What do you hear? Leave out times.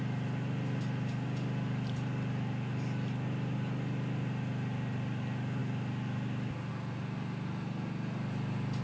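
A steady low mechanical hum, as of a motor running, with a few faint clicks and knocks.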